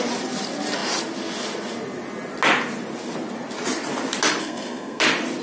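Paper cutouts being handled and pulled off a display board: faint paper rustling with a sharp click about two and a half seconds in and two more, smaller ones a couple of seconds later.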